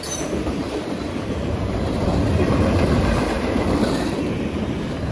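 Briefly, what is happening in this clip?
Freight train cars rolling past close by.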